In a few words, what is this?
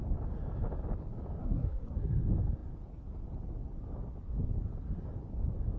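wind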